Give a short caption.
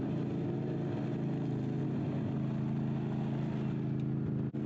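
Off-road engines of a four-wheeler ATV and side-by-side UTVs running and revving, their pitch rising and falling over a steady low drone.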